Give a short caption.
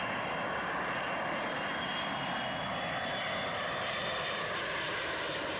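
Airbus A330-200's Rolls-Royce Trent 700 turbofan engines as the airliner passes low overhead on landing approach.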